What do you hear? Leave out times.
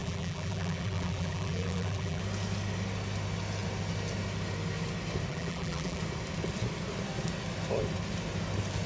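A Kubota M7171's 6.1-litre diesel engine running steadily under load as the tractor pulls a reversible plough through the ground.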